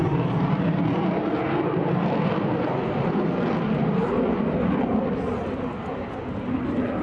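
Lockheed Martin F-22 Raptor jet fighter flying overhead, its twin F119 turbofan engines giving a loud, steady roar that eases slightly a little past the middle.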